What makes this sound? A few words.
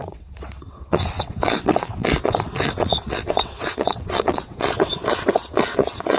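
air pump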